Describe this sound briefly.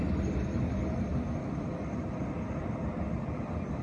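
Deutsche Bahn ICE 1 (class 401) high-speed train rolling in along the platform.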